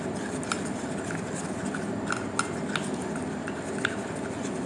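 A spoon stirring a thick turmeric-and-cream paste in a plastic bowl, making faint, irregular little clicks and scrapes.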